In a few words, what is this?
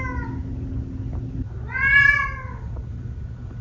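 cat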